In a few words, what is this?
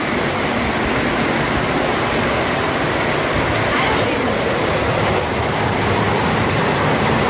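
rain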